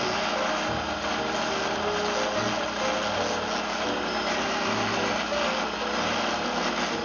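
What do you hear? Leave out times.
Electric Negi-hei Junior green onion slicer running and chopping green onion stalks into rings.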